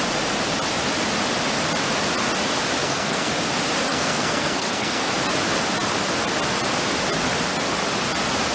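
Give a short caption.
River water pouring over a low weir: a steady, loud rush of whitewater that never lets up.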